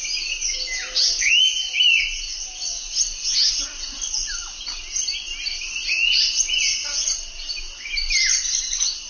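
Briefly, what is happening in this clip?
A chorus of many small birds chirping and twittering over one another without pause, with fainter lower notes repeating underneath.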